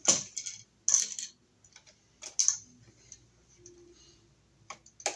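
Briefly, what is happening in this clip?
Irregular small metal clicks, ticks and scrapes of a screwdriver working a light switch's screw terminals as the wires wrapped around the screws are taken off.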